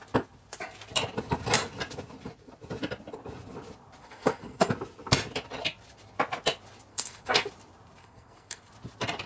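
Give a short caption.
Pliers and the small metal parts of a Mini Tonka toy truck clicking, scraping and knocking irregularly as the toy is taken apart in a bench vise and its little wheels are worked off.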